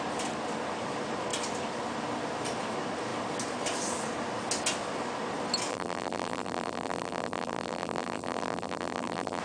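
English Electric 4602 tumble dryer running: a steady rush of air from its fan, with a constant motor hum underneath. A few light clicks and taps sound in the first half.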